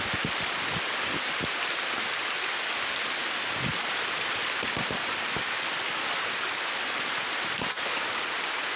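Footsteps and trekking poles in deep snow: a few soft crunches and thuds at irregular intervals over a steady hiss.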